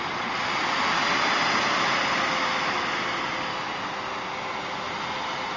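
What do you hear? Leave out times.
Dell PowerEdge 850 1U server's cooling fans spinning up at power-on.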